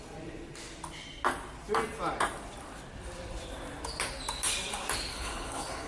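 Table tennis ball bouncing: two runs of three sharp ticks, each about half a second apart.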